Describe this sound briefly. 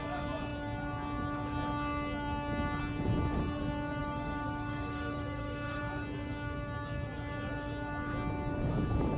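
Ships' horns sounding one long, unbroken celebratory blast, a deep steady tone, with people's voices rising over it at moments.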